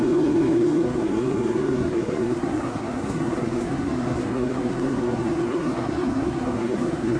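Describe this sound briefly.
419 series electric train standing at a platform with a steady hum from its equipment.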